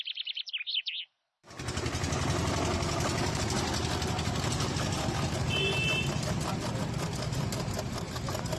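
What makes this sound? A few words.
egg whisking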